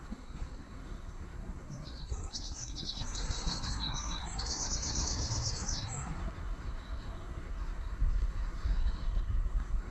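A songbird sings a fast run of high, rapidly repeated chirping notes for about four seconds, starting about one and a half seconds in, over a steady low outdoor rumble.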